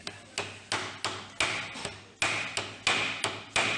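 Red mallet repeatedly striking a screwdriver held against a Bridgeport quill housing's pinion shaft hub, about three blows a second with a short pause before the middle, each blow with a brief ring. The hub is tight and is being driven loose.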